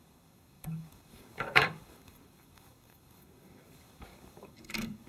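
Fly-tying scissors and tools handled at the tying bench: a few brief, separate clicks and knocks, the loudest about two seconds in.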